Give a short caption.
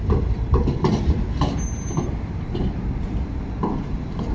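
Modern low-floor electric tram passing over the curves and crossings of a tram junction, its wheels knocking and clattering in quick, irregular clicks over a low rumble.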